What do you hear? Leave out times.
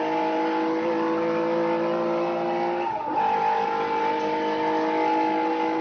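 Race car engine heard from inside the cockpit, accelerating.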